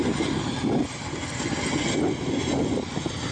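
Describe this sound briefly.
Kubota DC-105X combine harvester's diesel engine running steadily as it cuts rice.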